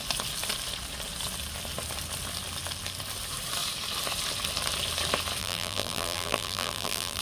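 Sprat fish sizzling steadily as they fry in hot oil in a pot, with scattered clicks and scrapes of a spatula turning them.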